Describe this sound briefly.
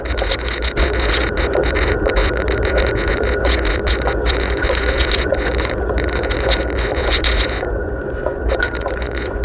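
Ride noise from a bicycle-mounted camera: wind rumbling on the microphone and the rattle of the bike and camera over the road.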